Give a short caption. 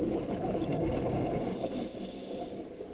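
Scuba regulator breathing underwater.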